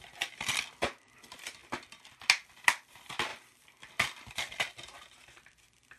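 Irregular clicks, knocks and rustling of objects being handled and moved about, with a few sharper knocks about two and a half seconds in.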